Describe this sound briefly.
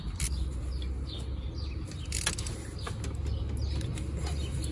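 Irregular metallic clicks and small knocks of hands and tools working on a turbo oil feed pipe fitting in a car's engine bay, over a low steady rumble.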